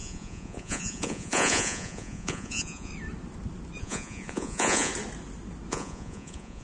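Cricket net practice with a Robo Arm ball thrower: two loud sharp cracks about three seconds apart, each followed about a second later by a lighter knock, as the ball is flung and then met by the bat.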